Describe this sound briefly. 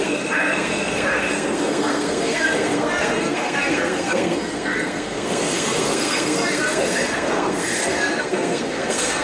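New York City Subway Kawasaki R160B train pulling out of a station.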